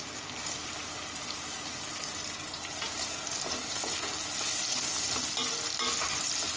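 Sliced sausages and chopped peppers sizzling in hot oil in a stainless steel pot. From about two and a half seconds in, a wooden spoon stirs them, adding scrapes and knocks against the pot, and the sizzling grows louder.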